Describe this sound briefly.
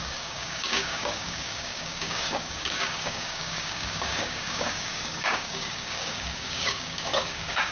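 Masala-marinated chicken sizzling in oil with onions and tomatoes in a kadai, being stirred.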